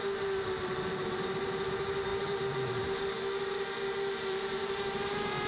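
Model airplane's motor and propeller running at a steady cruise, heard from on board as a loud, constant whine over wind hiss, the pitch rising slightly near the end.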